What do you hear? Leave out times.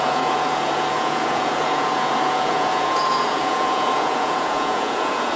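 Robot vacuum cleaner running, a steady whirring hum from its suction fan and brushes.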